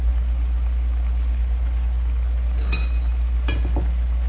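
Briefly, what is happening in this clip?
Fish braising in sauce in a nonstick frying pan, with a faint simmering sizzle.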